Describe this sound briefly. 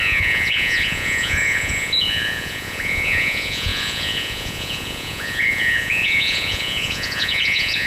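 Songbirds singing in woodland: several overlapping chirps, whistles and quick trills.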